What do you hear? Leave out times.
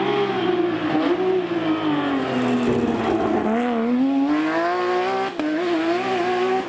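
Porsche 911 GT3 rally car's flat-six engine, revving hard at full throttle. The revs climb and drop again and again as it shifts gear and lifts off through the corners.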